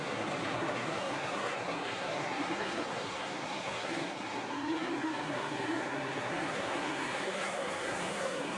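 A field of dirt Late Model race cars running at speed around a dirt oval, their V8 engines a loud, continuous din. The engine notes rise and fall as the cars work through the corners and straights.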